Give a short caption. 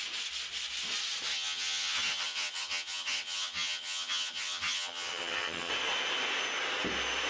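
Sandpaper rubbed by hand over a primed wooden drawer front in rapid, rhythmic back-and-forth strokes, cutting down the raised grain of the dried latex primer and the joint-compound fill.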